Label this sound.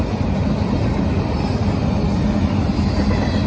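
freight train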